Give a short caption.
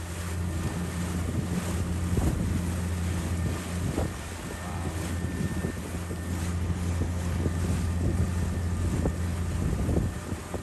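A tour boat's engine running with a steady low hum.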